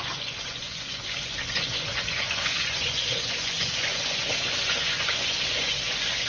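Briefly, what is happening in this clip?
Starch-coated pork ribs deep-frying in hot oil in a wok: a steady, dense sizzle.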